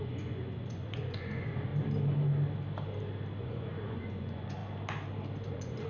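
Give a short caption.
Silicone spatula scraping sticky custard halwa from a metal pan and spreading it in a baking tray: soft scrapes and small clicks.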